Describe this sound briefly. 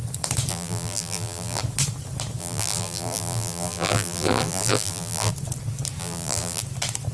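Wood fire crackling.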